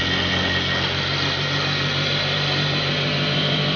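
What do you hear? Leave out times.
Homemade wooden cassava-leaf chopper, driven by a small electric motor, running steadily with a low hum and a high whine.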